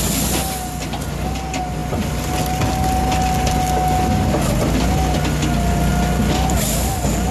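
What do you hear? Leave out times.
Brute Force 14-24 firewood processor working, its 26.5 HP Kohler EFI engine and hydraulics running steadily while the chain bar saw cuts logs and the splitter splits the rounds.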